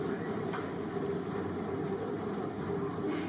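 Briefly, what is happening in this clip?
Battered chicken pakoras deep-frying in a large iron kadai of hot oil, with a dense, steady sizzling and bubbling. A few sharp knocks of utensils stand out a couple of times.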